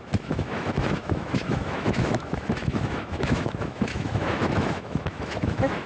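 Handling noise of a phone being carried with its lens covered: rustling and irregular knocks and bumps against the microphone, with some wind on the microphone.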